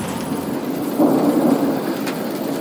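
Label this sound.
thunderstorm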